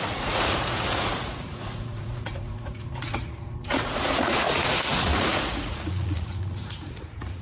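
A long-pole oil palm harvesting sickle rasps and saws at a palm frond with sharp clicks, and the fronds rustle, in two spells. There is a dull thud a little before five and a half seconds in.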